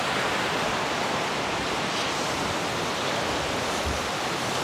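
Steady wash of sea waves breaking against rocks, mixed with wind on the microphone.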